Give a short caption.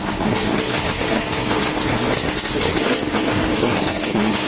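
Freight cars of a passing train (tank cars, boxcars and covered hoppers) rolling by: steel wheels on the rails make a steady rumble and rattle, with many quick clicks throughout.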